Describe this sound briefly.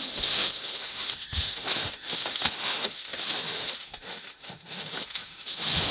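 Foil-faced bubble-wrap insulation crinkling and rustling as a large sheet is handled and pressed up against ceiling battens, with many small crackles.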